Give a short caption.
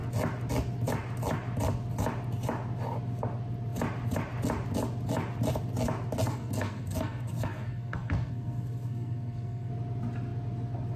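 Kitchen knife slicing a red onion on a plastic cutting board.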